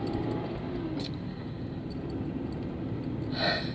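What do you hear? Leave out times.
Steady engine and road noise of a car being driven, heard from inside the cabin.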